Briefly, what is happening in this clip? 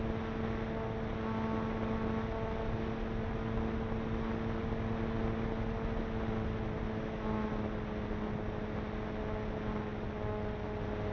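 Electric motor and propeller of a ParkZone Stinson RC plane, heard from its onboard camera.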